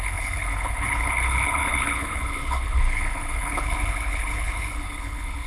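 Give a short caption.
Low, steady in-cabin rumble of a Subaru Forester's flat-four engine and tyres as the car drives slowly, with faint higher tones that rise and fade a few times.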